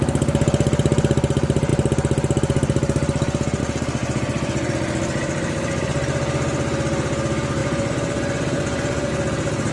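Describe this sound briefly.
1969 Honda CT90 Trail 90's 89 cc single-cylinder four-stroke engine running steadily at idle on a cold start without choke.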